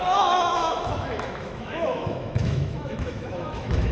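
Men's indistinct calls and shouts echoing in a large indoor sports hall, with a couple of dull thuds of a football being kicked near the end.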